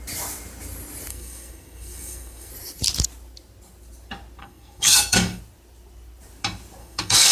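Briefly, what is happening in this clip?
Kitchen cookware being handled.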